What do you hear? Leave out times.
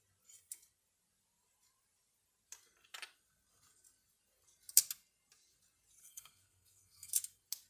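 Small hard plastic parts being handled and fitted inside an answering machine's opened plastic housing: irregular clicks, taps and knocks of plastic on plastic, some sharper than others, with short pauses between.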